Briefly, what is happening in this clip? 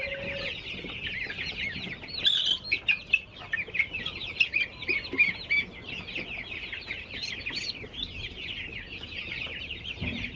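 A flock of baby chicks and goslings peeping continuously, many high, rapid chirps overlapping, with a few lower calls now and then.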